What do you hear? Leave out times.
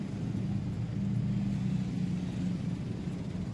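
Motorcycle and car engines of slow-moving queued traffic.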